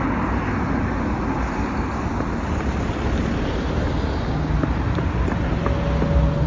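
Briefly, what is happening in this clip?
Roadside traffic.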